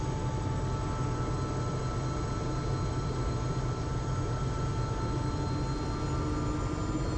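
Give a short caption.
Airbus AS350 A-Star helicopter's turbine and rotor running, heard inside the cabin, with a whine that rises steadily in pitch as the rotor comes up to speed on the pad.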